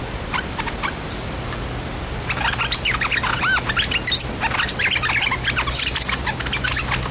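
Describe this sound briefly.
Bulbuls chirping in about five bouts of quick, high calls, a wild bird facing a caged decoy during a territorial face-off.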